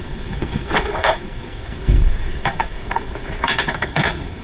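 Small steel wrench clicking against nuts and machine screws while tightening them down on a nichrome igniter wire inside a PVC end cap: scattered sharp metal clicks, with a soft low thump about two seconds in.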